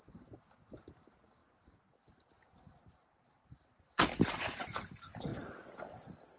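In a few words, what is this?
shotgun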